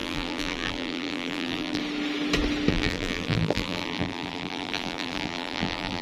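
Steady low hum with scattered clicks and knocks inside the cabin of a parked Cessna Caravan whose engine is not running.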